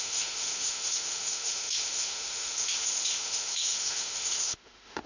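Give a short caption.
Shower running.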